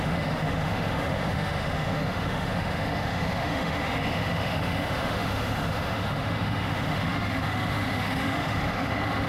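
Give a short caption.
Steady, loud machine noise.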